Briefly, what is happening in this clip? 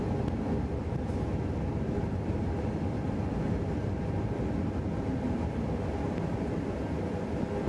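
Helsinki tram running along its rails: a steady wheel-on-rail rumble with motor tones.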